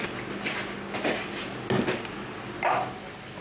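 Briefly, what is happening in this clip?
Dry cereal poured from a plastic bag into an enamel bowl.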